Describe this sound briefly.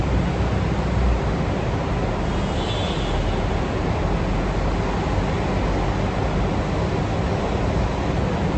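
Steady low rumble of road traffic, with a few faint, brief high-pitched tones scattered through it.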